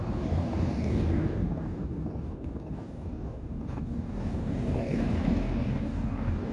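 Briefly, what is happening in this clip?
Cars driving slowly past on a snow-covered road, with wind on the microphone.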